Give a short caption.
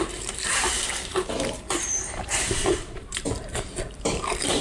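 Close-up mouth sounds of chewing food, with small wet clicks and crunches.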